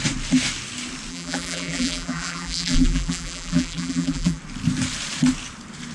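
Hard-boiled egg being peeled by hand: small irregular cracks and clicks as bits of shell break off, with a faint rustle of the wrapping underneath.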